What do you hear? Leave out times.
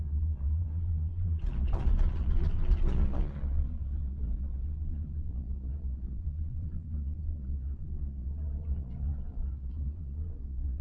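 Steady low rumble of a gondola cabin riding the cable.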